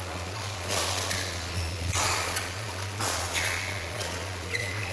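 Three sharp knocks about a second apart, typical of a badminton racket hitting a shuttlecock, then a short high squeak of a shoe on the court mat near the end, over a steady low hum from the hall.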